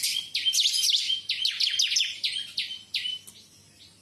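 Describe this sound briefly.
A caged prinia (prenjak lumut) singing in bursts of fast, chattering trills of sharp high notes.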